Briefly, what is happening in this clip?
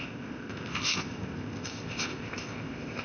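Close-up chewing of crunchy potato chips: irregular crackly crunches and wet mouth sounds.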